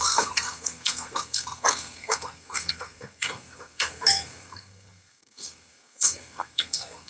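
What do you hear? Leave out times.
Close-miked chewing and lip-smacking of people eating boiled pork and rice with their hands: many irregular short, wet smacks and clicks.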